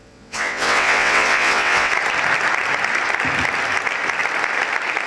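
An audience in a hall breaking into applause, starting suddenly about half a second in and continuing steadily.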